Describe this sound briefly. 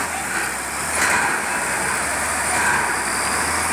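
Heavy truck engines running with a steady low rumble, over a constant rushing noise.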